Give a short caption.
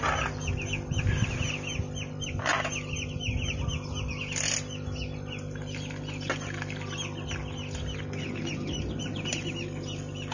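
Rapid, busy chirping of birds, with a steady low hum underneath. A few sharp clicks come from a knife and tongs working a boiled duck on a metal plate.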